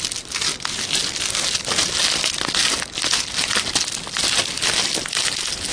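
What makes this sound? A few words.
plastic packaging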